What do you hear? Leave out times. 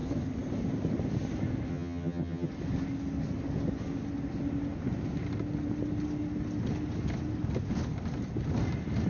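Bus engine running with road and wind noise from inside the moving bus at an open window.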